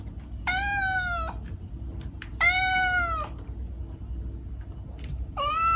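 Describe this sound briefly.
Kitten meowing.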